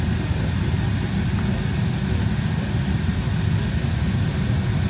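Steady low rumble and air hiss inside the cabin of an Embraer ERJ-175 at the gate, with a faint constant hum from the aircraft's systems and ventilation.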